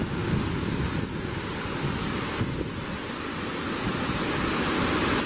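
Waterfall plunging into a rocky pool, a steady rushing of falling water.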